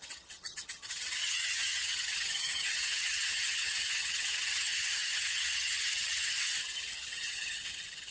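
Rattlesnake shaking its rattle in warning: a few dry clicks, then from about a second and a half in a steady high buzz of loose interlocking rattle segments. The buzz gets louder about two and a half seconds in and dies down over the last two seconds.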